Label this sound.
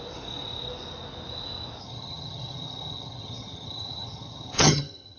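compound bow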